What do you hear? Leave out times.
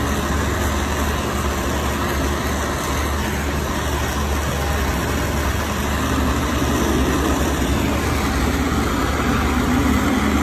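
Gas torch flame burning steadily, a continuous rushing hiss with a low hum beneath it.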